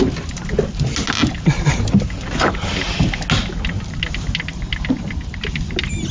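Small boat at sea: a steady low rumble of wind and water, with scattered irregular knocks and clicks from gear on board and a brief high squeak about six seconds in.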